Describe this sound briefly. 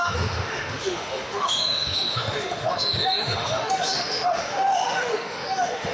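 Basketball bouncing on a hardwood court amid echoing background voices in a large gym, with short high squeaks now and then.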